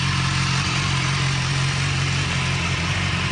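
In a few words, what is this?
motorcycle engine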